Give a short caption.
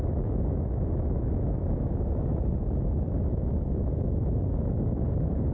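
Yamaha V-Max 1200's V4 engine running at a steady cruise, heard from the rider's seat, mixed with wind rushing over the microphone.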